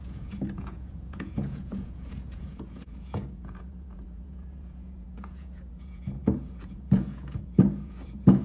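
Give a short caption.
Wooden rolling pin rolling maida dough out on a wooden board: rubbing strokes with a sharp knock of wood on wood at each pass.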